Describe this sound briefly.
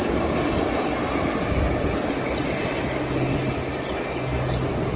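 Freight train of container-carrying well cars rolling along the rails, its rumble slowly fading as the last cars move away.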